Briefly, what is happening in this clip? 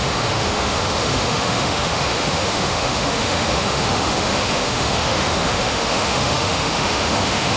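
Floodwater pouring through the open spillway shutters of a reservoir dam and churning into white water below: a loud, steady rush of falling water that holds even throughout.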